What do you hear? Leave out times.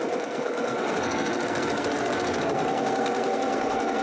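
Domestic sewing machine running steadily at speed, its needle stitching rapidly through a quilt sandwich as the fabric is moved by hand in free-motion quilting.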